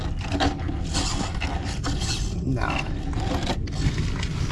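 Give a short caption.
Electric RC rock crawler's motor and gears whirring in short spurts as it is driven up a steep rock, with its tyres scraping and grinding on the stone.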